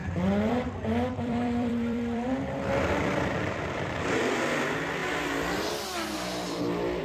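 Two drag-race cars revving at the starting line and holding their engines at steady, stepped speeds. About two and a half seconds in they launch at full throttle, and the engine noise runs hard down the strip before fading as the cars pull away.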